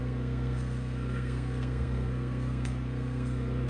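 Steady low hum, with a few faint short ticks.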